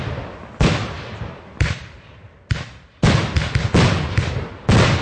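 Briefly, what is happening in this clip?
Aerial fireworks display.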